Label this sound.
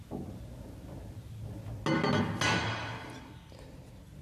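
metal shelf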